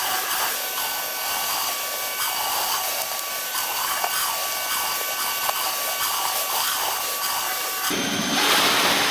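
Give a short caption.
Pressure washer driving a Ryobi rotary surface cleaner over concrete: a steady rush of spray with a whining motor tone.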